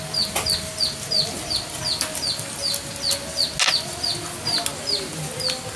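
A chick peeping in a steady series of short, high, falling calls, about two or three a second. A single sharp click about three and a half seconds in is the loudest sound.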